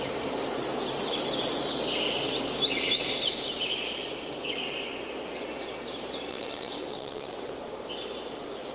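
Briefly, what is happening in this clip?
Birds calling over a steady background hiss.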